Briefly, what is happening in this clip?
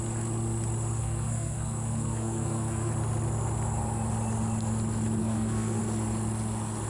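A steady low motor hum that swells and fades slowly, with a constant high insect drone over it and a few brief chirps.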